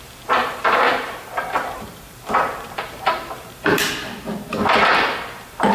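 A string of about seven knocks and scrapes of metal parts, some with a short ring, as the ignition body is worked loose and pulled off the engine of a 1954 Victoria Bergmeister V35 motorcycle; the loudest comes about five seconds in.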